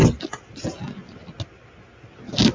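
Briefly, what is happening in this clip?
Photo prints and cardstock being slid, shuffled and pressed down on a paper layout on a tabletop: scattered soft rustles and taps.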